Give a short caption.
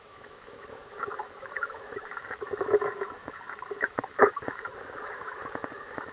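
Muffled underwater noise picked up by a waterproof camcorder's built-in microphone: irregular crackling and knocks.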